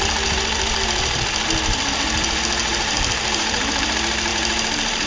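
Nolting Pro longarm quilting machine stitching under IntelliQuilter computer guidance: a steady running hum of the motors and needle, with a few light knocks about a half and one and a half seconds in.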